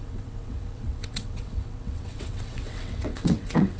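Scattered small clicks and rustles of gloved hands cutting and prying open a Black Congo habanero pod, with two sharp clicks about a second in and more toward the end.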